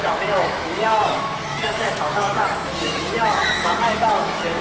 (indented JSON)
{
  "title": "Taiwan, Taichung City, Dali District, 長榮里 - Sports Day",
  "date": "2007-12-30 12:01:00",
  "description": "Recorded with a Zoom H2 Handy Recorder from the street on sports day at Yiming Elementary School, December 2007.",
  "latitude": "24.11",
  "longitude": "120.69",
  "altitude": "58",
  "timezone": "Asia/Taipei"
}